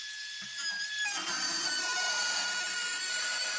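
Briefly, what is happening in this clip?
Ryobi trim router cutting a round-over on the edge of an aluminium bar.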